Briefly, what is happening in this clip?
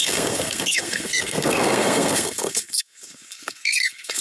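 Mountain bike rolling down a dry dirt trail: rushing tyre and wind noise with many short, high squeals that slide in pitch, from the disc brakes being dragged on the descent.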